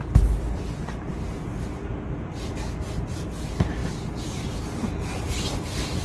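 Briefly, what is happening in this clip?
A hand rubbing baby powder over bare skin of the leg in quick repeated strokes, dusting the skin before waxing.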